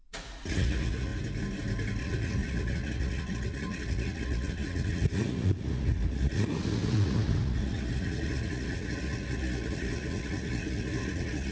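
A 1962 Ford F100's carbureted V8 starting about half a second in, catching at once, then running at idle. It is blipped a few times around the middle before settling back to idle.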